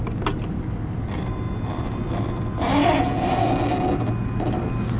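Electric motor and gear drivetrain of a scale RC rock crawler whining as it climbs over a rock, getting louder about three seconds in.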